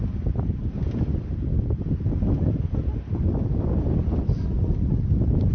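Wind buffeting the camera microphone: a heavy, irregular low rumble with a few faint clicks.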